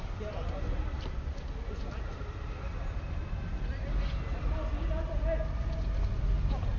Mitte, Berlin, Germany - Berlin Mitte Fussballtraining
Fußball-training in Berlin Mitte.